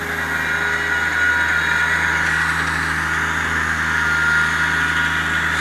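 Rural King RK24 compact tractor's diesel engine running steadily under light load, a low steady hum that grows a little louder in the middle.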